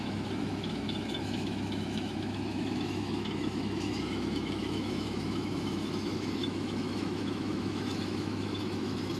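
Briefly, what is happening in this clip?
Heavy vehicle engine running steadily at a constant low pitch, without revving.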